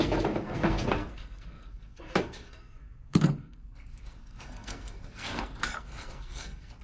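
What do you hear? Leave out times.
Hand work on a fan coil unit's sheet-metal heater section as its electric heaters are freed from their power wires.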